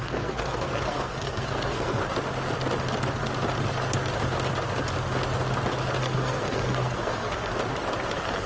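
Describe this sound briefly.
Steady patter of rain on the roof of a parked car, heard from inside the cabin over a low steady hum. A few light clicks of a spoon against a plastic takeaway container come through now and then.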